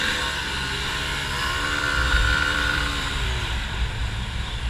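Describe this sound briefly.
Motor scooter on the move.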